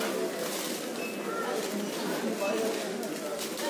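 Indistinct chatter of several voices in a busy shop, with steady background bustle and no single clear word or event standing out.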